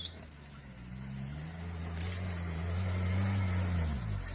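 Toyota Land Cruiser engine working up a steep muddy climb. The revs rise about a second in, hold steady, then drop off near the end.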